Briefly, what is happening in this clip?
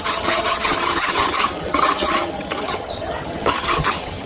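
Trowel and hand scraping and rubbing wet cement mortar while smoothing the rim of a freshly cast cement flower pot, in irregular short strokes.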